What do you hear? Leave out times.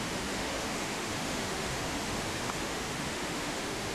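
The Athabasca River's whitewater rushing steadily through a rock gorge: a loud, even wash of water noise that never lets up, with a few small clicks.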